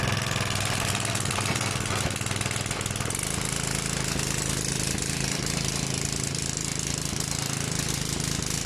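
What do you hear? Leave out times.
Small petrol engine of a 2.3 hp Loncin motor hoe running under load as its tiller tines work the soil between vine rows.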